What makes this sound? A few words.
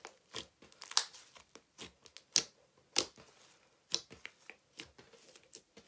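slime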